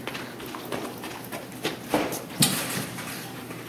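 Quick footsteps running on a hard tiled hallway floor, irregular knocks, with a couple of louder thumps a little past two seconds in.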